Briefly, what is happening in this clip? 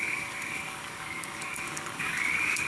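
A chorus of frogs calling at night, faint.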